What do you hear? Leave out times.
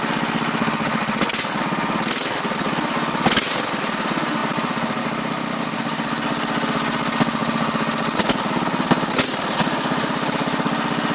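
Small single-cylinder go-kart engine running steadily through a home-made open header pipe, a loud, pulsing exhaust note.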